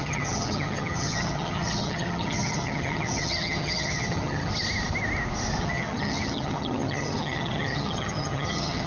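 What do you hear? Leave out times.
Outdoor ambience of steady chirping.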